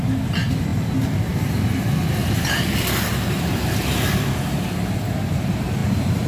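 Street traffic, mostly motorbikes, running past as a steady low rumble, with a couple of brief louder rushes about three and four seconds in.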